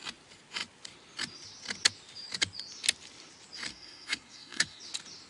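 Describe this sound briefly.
HX Outdoors AK-47 fixed-blade knife, with a 440C stainless steel blade, shaving curls down a dry stick to make a feather stick.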